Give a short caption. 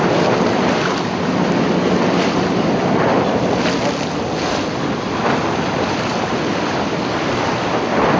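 Ocean waves washing in with wind buffeting the microphone.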